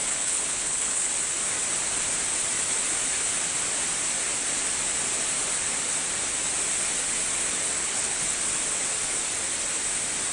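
Floodwater rushing across a flooded station floor: a loud, steady, unbroken hiss.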